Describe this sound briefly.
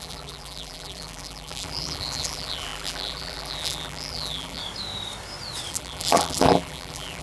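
Small birds chirping steadily in the background, with a few sharp knocks of metal parts being handled and set down.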